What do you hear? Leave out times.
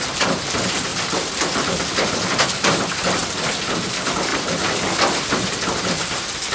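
Steady rain drumming on a corrugated tin roof, an even hiss scattered with sharp ticks of single drops hitting the metal. Birds call faintly in the background.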